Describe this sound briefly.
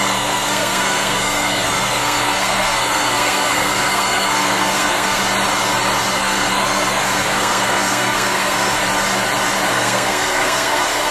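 Electric heat gun blowing hot air steadily to dry wet watercolour paint.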